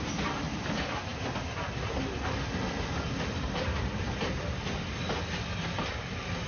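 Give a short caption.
Steam train on the move, rumbling with many short clicks and clanks.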